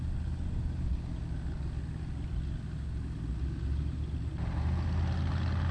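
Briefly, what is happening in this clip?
Engines of WWII military convoy vehicles running.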